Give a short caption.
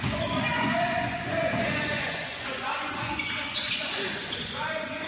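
Basketballs bouncing repeatedly and irregularly on an indoor court floor, echoing in a large gym hall, with background voices of players and coaches talking.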